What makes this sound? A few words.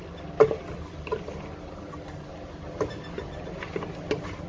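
cooking chicken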